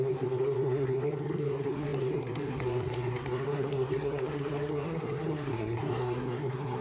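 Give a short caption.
Toyota Altezza's swapped-in V8 engine held high in the revs while drifting, its pitch repeatedly dipping briefly and climbing back as the throttle is worked.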